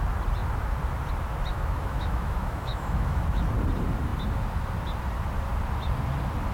Robert Morris Earthwork/Johnson Pit #30 - Johnson Pit #30
A recording from within Robert Morris' monumental piece of Land Art 'Untitled'/'Johnson Pit #30'.
Created out of a defunct gravel pit, 'Johnson Pit #30' was long situated in the middle of farmland. With encroaching development pollution (both in the traditional sense and as sound pollution) has taken its toll on the work.
Part of a series of field recording in Earthworks/Land art.
Kent, WA, USA